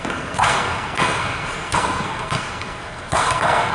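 Volleyballs being hit by hand and bouncing on a hardwood gym floor: about six sharp smacks at irregular intervals, each with an echoing tail.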